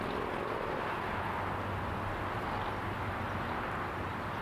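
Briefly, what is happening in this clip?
Motorcycle riding along a road.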